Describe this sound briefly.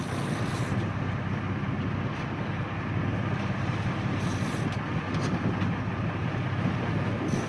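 Sport-fishing boat's engine running steadily under wind and sea noise, with a few faint clicks.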